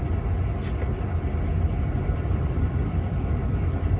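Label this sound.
room tone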